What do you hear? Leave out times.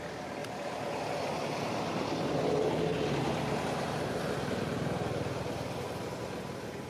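A motor vehicle passing by.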